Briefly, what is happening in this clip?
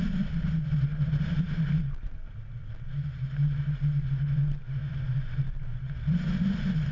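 Wind buffeting an action camera's microphone: a loud, steady low rumble that eases briefly a few times, with a few faint clicks.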